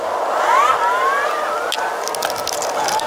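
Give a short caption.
Sharp clicks and taps of a chainsaw's air filter and top cover being fitted back in place after the filter was cleaned.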